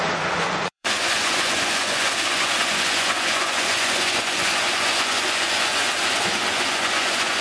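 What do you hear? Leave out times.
Stone-crushing plant running: the steady, loud noise of a jaw crusher and belt conveyors carrying crushed rock.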